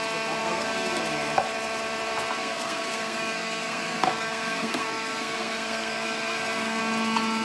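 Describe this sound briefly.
Electric centrifugal juicer running steadily with a high motor whine as its spinning cutter grinds fruit and vegetables pushed down the feed chute, with scattered sharp clicks and knocks.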